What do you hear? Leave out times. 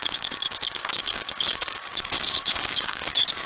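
Small objects being handled.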